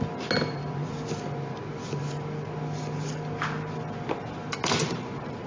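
Kitchen knife and dishware knocking and clinking on a cutting board: a sharp knock under half a second in, a couple of lighter ones later, and the loudest with a short ring about four and a half seconds in, over a steady low hum.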